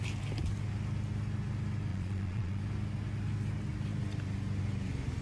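An engine idling steadily, a low even hum, with a few light clicks and a single knock about half a second in.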